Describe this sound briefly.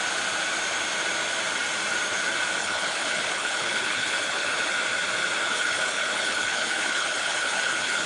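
Handheld craft heat gun blowing steadily.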